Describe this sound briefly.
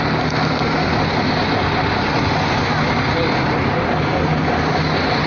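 Vehicle engines running.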